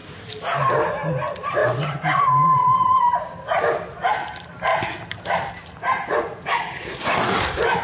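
Dogs barking faintly in a string of short calls, with a drawn-out whine about two and a half seconds in.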